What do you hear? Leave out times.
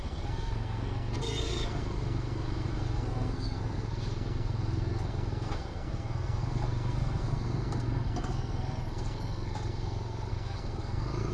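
Motorcycle engine running at low speed in stop-and-go traffic, with surrounding traffic noise.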